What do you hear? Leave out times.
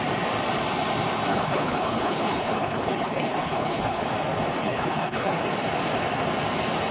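Handheld gas brazing torch flame hissing steadily.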